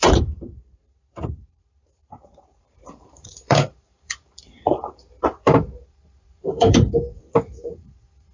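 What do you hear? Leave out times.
Hand pop-rivet tool squeezed again and again to set blind rivets.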